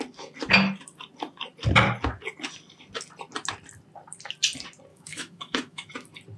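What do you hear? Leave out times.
Close-miked wet chewing and lip smacking of a person eating saucy braised beef short ribs and rice by hand: a dense, irregular run of sticky mouth clicks and smacks.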